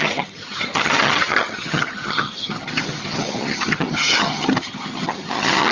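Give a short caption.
Canvas tarp rustling and flapping as it is handled and spread out.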